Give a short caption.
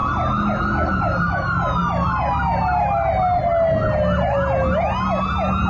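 Police sirens wailing.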